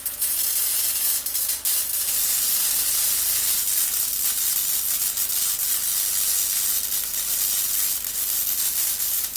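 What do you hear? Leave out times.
Wire-feed (MIG) welder tacking and seam-welding a steel window frame into a shipping container's steel wall: a steady, dense arc crackle.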